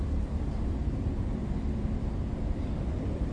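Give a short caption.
Steady low hum and drone from a vintage FS E.428 electric locomotive, heard close beside its running gear.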